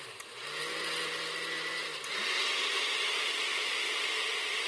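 Countertop glass-jar blender motor running, whirring as it purées strawberries and yogurt into a smooth dip. It spins up in pitch at the start and gets louder about two seconds in.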